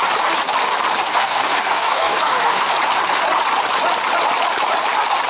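A dense, steady din of a street crowd mixed with the hooves of many Camargue horses on the road as the mounted group and runners move along.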